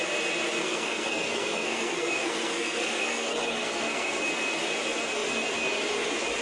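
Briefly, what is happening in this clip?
Upright vacuum cleaner running steadily on carpet, with a constant motor whine and a high note that holds at one pitch.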